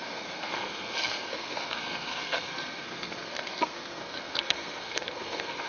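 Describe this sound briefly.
Water rushing and splashing along the hull of a small sailing dinghy under way, with scattered brief slaps and knocks.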